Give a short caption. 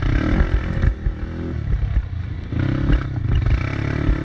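A motorcycle engine running hard, its revs rising and falling again and again, with rattling and clattering throughout.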